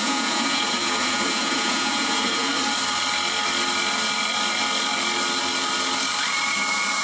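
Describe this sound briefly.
CNC router spindle running with a small cutter machining a cast aluminium bracket: a steady, high-pitched whine over the noise of the cut.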